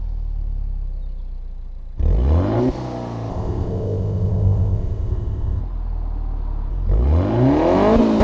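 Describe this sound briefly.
Peugeot 308 GTi's 1.6-litre turbocharged four-cylinder, with its centre resonator removed and straight-piped, revved while stationary and heard at the exhaust.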